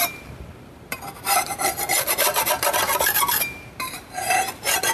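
Metal putty knife scraping carbon deposits off a Honda engine's gasket deck in quick, short strokes, starting about a second in, with a brief pause partway through. This is the gentle hand cleaning of the deck surface in place of machine-shop resurfacing.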